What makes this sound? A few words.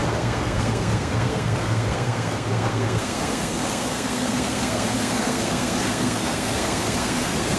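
boat horn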